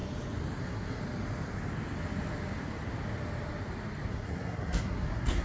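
Open-air rooftop ambience: a steady low rumble of wind and distant town traffic. Two short knocks come near the end.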